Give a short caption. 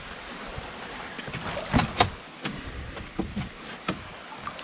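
Canoe being paddled: paddle strokes dipping and splashing in the water, with drips, at a slow uneven pace.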